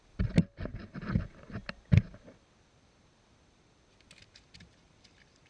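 A quick run of loud thumps and knocks as the camera is handled, moved and set down among the stones, then a few faint small clicks near the end.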